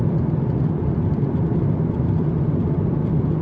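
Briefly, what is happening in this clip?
Steady cabin noise inside an Airbus A350-900 in flight: a low drone of airflow and Rolls-Royce Trent XWB engines heard through the fuselage, with no change in pitch or level.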